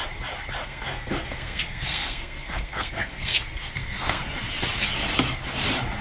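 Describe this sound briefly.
Apple Pencil tip tapping and sliding on an iPad's glass screen: a quick, irregular run of light taps and short scratchy strokes.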